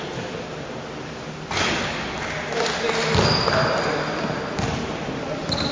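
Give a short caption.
Indoor basketball game: a ball bouncing on a hardwood court, sneakers squeaking on the floor, and players' and onlookers' voices echoing in the gym.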